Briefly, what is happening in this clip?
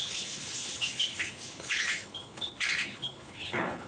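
Baby chick and young budgie chirping.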